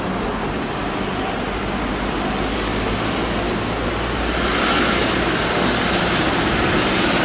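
Steady low hum of a CP 1400-class locomotive's eight-cylinder English Electric diesel engine as it slowly moves a CP electric unit along the track, with the noise of the train rolling growing louder from about halfway. A short click near the end.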